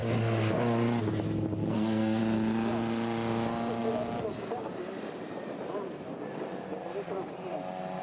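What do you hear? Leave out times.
Autocross race cars' engines running hard on a dirt track. Their pitch climbs in steps and drops several times as they rev up through the gears and back off.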